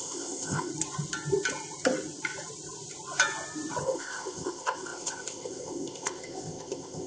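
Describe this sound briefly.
Wooden spatula stirring chopped onion in oil in a stone-coated frying pan, knocking and scraping against the pan in irregular taps over a faint steady sizzle.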